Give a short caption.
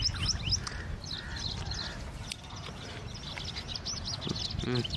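Small birds chirping in quick runs of short calls over a steady low rumble.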